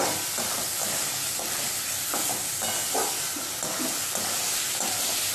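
Wooden spatula stirring and scraping boiled yellow peas and fried masala around a metal kadai, in irregular strokes about every half second, over a steady sizzle of frying.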